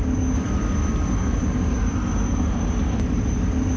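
Racing catamaran powerboat running at speed: a loud, steady engine rumble with a faint high whine over it.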